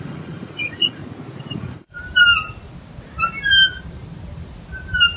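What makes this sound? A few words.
swing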